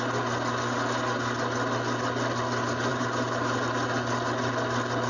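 Taig micro lathe parting off a 7/8-inch mild steel bar with a spring-mounted parting blade: a steady rough cutting noise from the blade in the steel over a steady hum. The cutting noise stops abruptly at the very end, which the operator puts down to feeding a little too fast.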